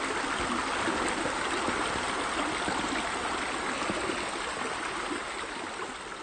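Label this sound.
water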